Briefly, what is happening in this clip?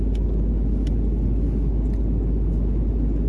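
Steady cabin noise of an Airbus A320 in flight: a constant rumble of airflow and engines.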